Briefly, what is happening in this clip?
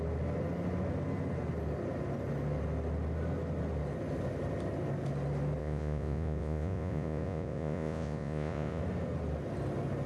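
Volvo B7LA Wright StreetCar articulated bus heard from inside the saloon while under way.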